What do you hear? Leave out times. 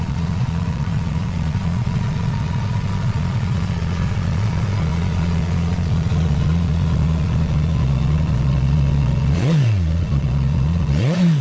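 Suzuki Katana's inline-four engine idling steadily through its stock exhaust.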